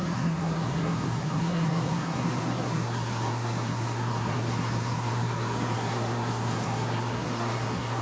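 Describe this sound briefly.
Cabin drone of a Cessna 182 RG's six-cylinder engine and propeller in cruise flight, heard from inside the cabin.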